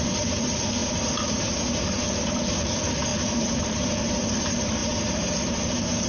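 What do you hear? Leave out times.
Steady sizzle of food frying in a pan, with a few light clicks.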